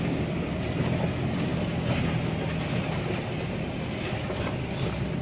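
Mahindra Thar's engine running steadily, heard from inside the cabin, with a sharp click near the end.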